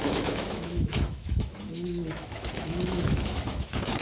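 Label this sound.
pigeon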